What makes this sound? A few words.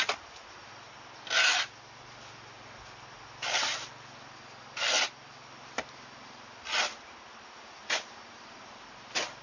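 hand tool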